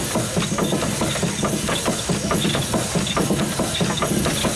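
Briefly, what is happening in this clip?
The twin-cylinder, single-expansion steam engine of a 1912 Waterous 12-ton road roller running steadily, with a constant steam hiss and the regular beat of the crankshaft, crossheads and valve gear.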